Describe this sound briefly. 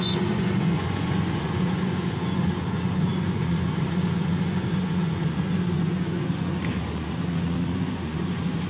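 Kubota DC-105 combine harvester's diesel engine running steadily while the machine cuts and threshes rice.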